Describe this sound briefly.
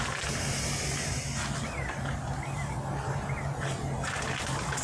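Rustles and clicks of the camera being handled and moved about, over a steady low hum.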